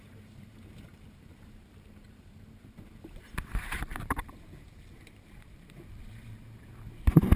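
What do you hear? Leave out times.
A boat's engine idling with a faint low steady hum under wind and water noise.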